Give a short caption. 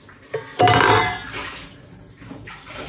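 Dishware clattering: a knock.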